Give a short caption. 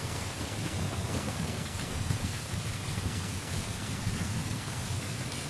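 Heavy rain falling steadily, with low rolling thunder rumbling underneath and swelling and easing in waves.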